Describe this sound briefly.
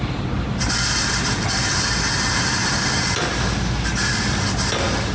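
Pneumatic press on a stainless steel tofu mould.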